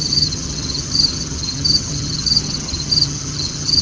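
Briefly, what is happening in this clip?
Evening insect chorus of crickets or katydids.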